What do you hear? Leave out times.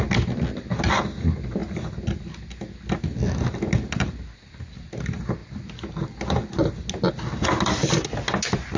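Handling noise: irregular small clicks, knocks and rustles as a micro HDMI adapter plug and its cables are fumbled at a Raspberry Pi 4's micro HDMI port, with a few louder knocks.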